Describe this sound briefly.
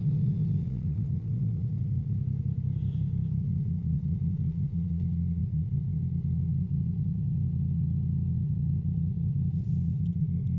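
Motorcycle engine heard from the bike itself.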